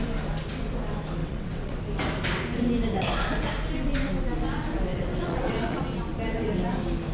Soundscapes > Indoors
250826 093010 PH Waiting in a Filipino bank Binaural
Waiting in a Filipino bank (binaural, please use headset for 3D effects). Atmosphere while waiting in a bank of Calapan city (Oriental Mindoro, Philippines), with the counters slightly on the left. Recorded in August 2025 with a Zoom H5studio and Immersive Soundscapes EarSight Binaural microphones. Fade in/out and high pass filter at 60Hz -6dB/oct applied in Audacity. (If you want to use this sound as a mono audio file, you may have to delete one channel to avoid phase issues).
soundscape, people, Calapan-city, binaural, bank, women, office, general-noise, indoor, atmosphere, talking, chatting, men, conversation, ambience, work, Philippines, field-recording